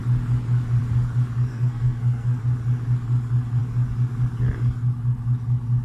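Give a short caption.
Electric fan's motor humming low and steady.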